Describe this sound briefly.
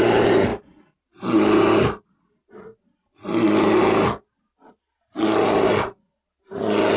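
Bear roaring in a string of about a dozen short, loud roars.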